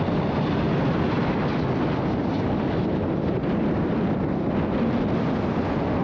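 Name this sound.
wind and aircraft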